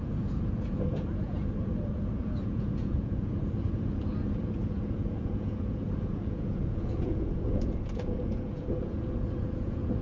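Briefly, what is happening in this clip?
Passenger train running at speed, heard from inside the carriage.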